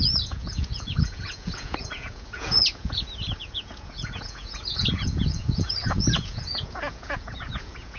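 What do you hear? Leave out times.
Baby chicks peeping constantly in quick, high, falling cheeps.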